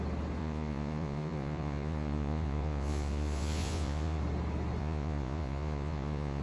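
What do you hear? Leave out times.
Tri-Rail diesel-electric locomotive idling at the platform, a steady low engine hum whose pitch shifts slightly now and then.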